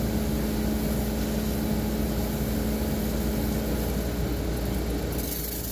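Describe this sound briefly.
Washing appliance running, with water jets spraying inside its tub and a steady motor hum.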